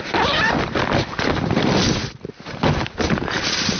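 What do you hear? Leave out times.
Steel tyre snow chains rattling and clinking as they are handled and pulled out of a canvas bag.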